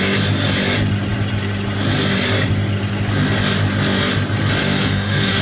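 High-speed polishing motor running with a steady hum while its cloth mop, loaded with fine rouge, buffs a small silver lid; a hiss of cloth on metal swells and fades over and over as the piece is pressed to the mop and eased off.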